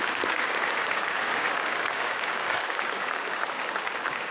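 Audience applauding: many people clapping together, easing off gradually toward the end.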